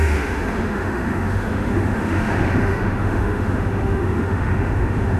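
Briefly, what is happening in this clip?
Diesel engine of a Komatsu D155AX crawler bulldozer working, its revs rising and falling several times.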